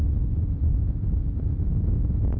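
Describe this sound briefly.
Fiberglass bass boat running at speed: a steady, loud rumble of wind buffeting the microphone over the outboard motor's drone and the hull on the water.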